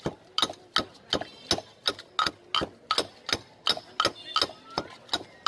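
Pestle pounding green banana mash in a stone mortar, a steady run of sharp strikes about three a second, each with a short ringing clink.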